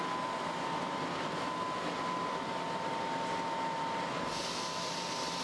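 CO2 laser cutting machine running while it cuts: a steady mechanical whirr with a high whine that wavers slightly as the cutting head moves, and a hiss that joins about four and a half seconds in.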